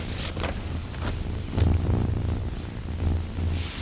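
Steady low hum from the meeting-room recording, with a few brief rustles of paper being handled.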